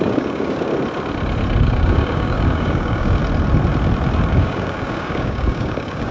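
Jet engine noise of an Airbus A330 climbing away after takeoff: a steady rumbling roar that eases off slightly near the end as the aircraft recedes.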